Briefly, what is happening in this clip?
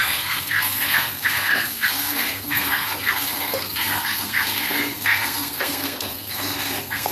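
A cow being milked.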